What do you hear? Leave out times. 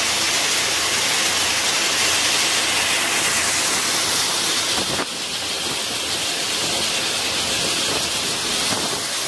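Electric peanut shelling machine running.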